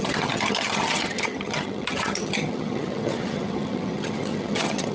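Clear plastic packaging and foam inserts being handled: rapid crinkles and clicks for the first couple of seconds, quieter rustling in the middle, then a few sharp clicks near the end.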